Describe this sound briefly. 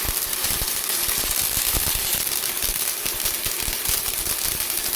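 Stick (MMA) arc welding.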